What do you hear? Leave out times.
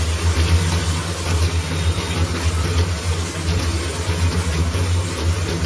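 Spice masala frying and being stirred with a steel spatula in a steel kadai, a steady sizzle over a constant low machine hum.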